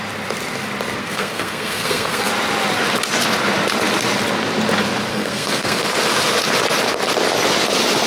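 Mitsubishi Pajero 4x4 driving up a dry forest dirt track and passing close by, its engine growing louder. The tyres crunch over twigs and stones with sharp cracks, loudest around three to four seconds in. A second off-road vehicle is coming up behind.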